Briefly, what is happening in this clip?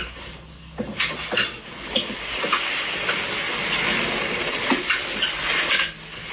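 Clicks and clatter of the glass cover and metal fittings of an RV galley stove being handled and raised.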